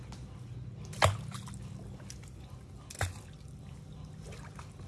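Water sloshing and dripping, with two sharp splashes about two seconds apart, the first the loudest, over a steady low hum.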